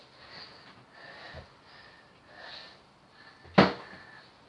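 A flipped bottle landing with a single sharp thud about four seconds in, amid faint sniffing breaths.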